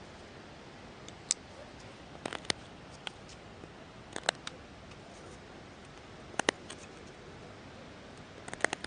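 Sharp, dry clicks in small clusters of one to three, coming roughly every two seconds over a faint steady background hiss.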